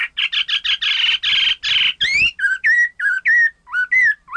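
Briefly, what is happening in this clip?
Black-throated laughingthrush (poksay Hongkong) singing: loud phrases of rapid whistled notes, quick rising and falling slurs and chattering trills, with a few short pauses between phrases.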